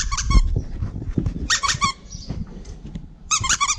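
Squeaker in a plush dog toy, squeezed by hand in three quick bursts of four or five sharp, high squeaks each.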